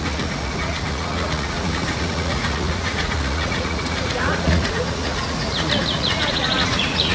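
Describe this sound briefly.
Ride-on live-steam model locomotive running across a bridge, with steam hissing and wheels clicking on the track.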